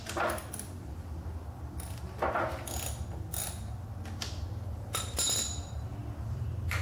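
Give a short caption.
Scattered clicks and knocks of hands and tools at the primary drain plug of a Harley-Davidson Softail and a foil drain pan as the plug is taken out to drain the primary, over a steady low hum.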